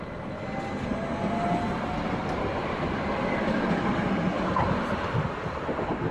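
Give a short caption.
An articulated electric tram approaching and passing close by, its running noise growing louder with a faint motor whine that rises in pitch. Its wheels clack several times over rail joints as it goes past.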